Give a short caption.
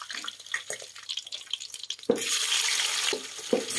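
Pieces of fish sizzling in hot oil in a wok.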